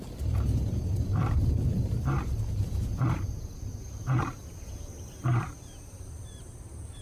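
Lion roaring: a low rumbling roar that breaks into a series of about five short, deep grunts roughly a second apart.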